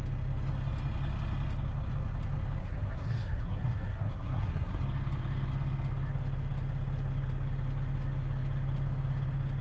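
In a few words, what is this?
truck engine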